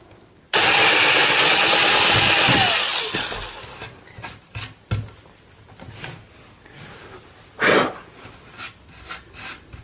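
Cordless drill running at reduced speed for about two seconds as a 5.5 mm wood bit widens a bolt hole through the tail of a skateboard deck, then winding down. Afterwards, a few light knocks as the board is handled.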